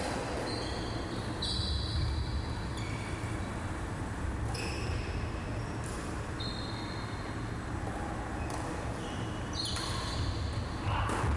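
Badminton shoes squeaking briefly and repeatedly on a wooden sports-hall floor, with footfalls and a few sharp racket strikes on the shuttlecock near the end, over a steady low rumble in the echoing hall.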